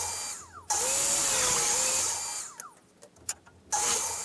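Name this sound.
power drill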